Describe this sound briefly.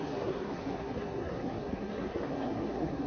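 Ocean surf breaking and washing onto a beach.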